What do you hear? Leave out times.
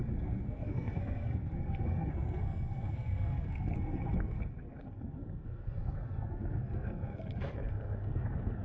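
Muffled underwater noise heard through a waterproof camera housing.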